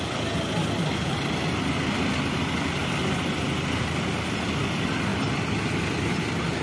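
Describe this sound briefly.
Canvas-covered army trucks running at low speed as they drive past, a steady low engine sound with traffic noise.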